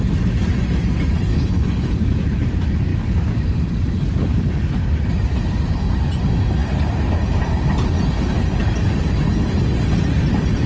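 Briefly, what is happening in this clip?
Cars of a long mixed freight train rolling past at close range: a loud, steady rumble of steel wheels on the rails.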